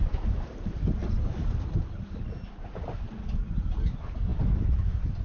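Wind buffeting the microphone aboard a small boat at sea, a gusty low rumbling noise.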